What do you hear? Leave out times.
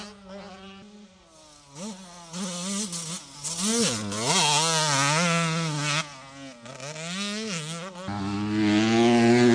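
2003 Suzuki RM125's single-cylinder two-stroke engine being ridden hard, its buzzing note climbing and dropping over and over as the rider opens and closes the throttle.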